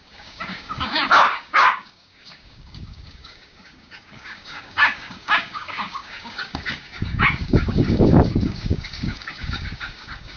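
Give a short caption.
Jack Russell terriers barking and yipping in scattered short, sharp bursts, excited at a rat hidden in the straw bales.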